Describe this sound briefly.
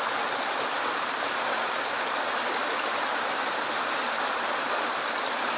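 Stream water running steadily through a narrow rock channel.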